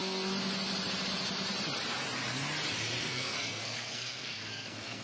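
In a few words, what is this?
dragster engine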